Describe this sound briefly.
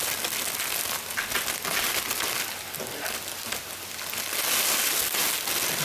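Crinkling rustle of material being moved about.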